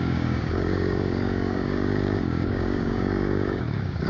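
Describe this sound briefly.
Pit bike engine revving up and down as it is ridden hard, its pitch rising and falling with throttle and gear changes.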